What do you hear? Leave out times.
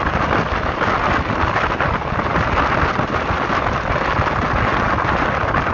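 Passenger train carriage in motion, heard from an open window.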